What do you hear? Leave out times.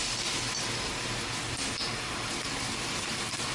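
Garlic and ginger frying in a little oil in a nonstick wok, a faint steady sizzle, with a wooden spatula knocking against the pan several times.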